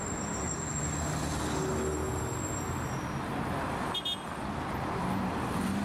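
Busy city road traffic: cars and minibuses driving past with engines running and tyre noise, and one brief high-pitched squeak about four seconds in.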